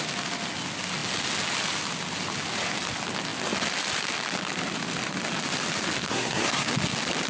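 Steady hiss of light rain and wind on the microphone, with scattered faint crackles and a few low buffeting thumps near the end.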